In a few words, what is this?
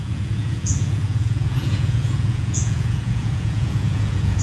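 rumble and birds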